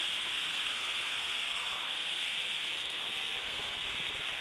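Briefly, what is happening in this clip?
Vapour blasting gun spraying a loud, steady hiss of air and water-borne abrasive onto metal brake parts, with a steady low hum underneath.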